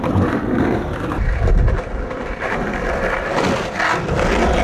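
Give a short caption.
Skateboard wheels rolling over rough concrete, broken by sharp clacks of the board popping and landing tricks. The sound cuts off and restarts abruptly several times.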